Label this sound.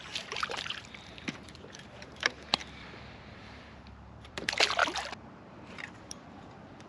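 fishing reel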